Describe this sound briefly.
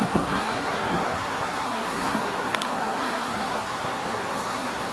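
R142A subway train pulling away on the elevated track.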